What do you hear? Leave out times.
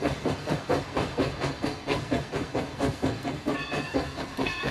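Everett Railroad No. 11, a 1920 Alco 2-6-0 Mogul steam locomotive, chuffing fast and evenly as it passes.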